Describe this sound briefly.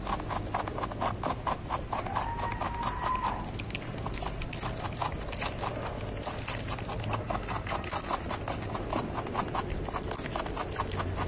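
A rabbit chewing shredded cabbage leaves: a faint, rapid run of crisp crunching clicks from its teeth.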